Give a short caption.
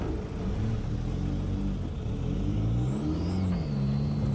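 4x4 off-road vehicle engine running in low range, its revs rising and falling several times.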